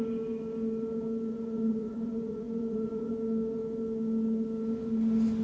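A single low tone held steady on one pitch with a few overtones: a sustained drone from the film's score, swelling slightly near the end.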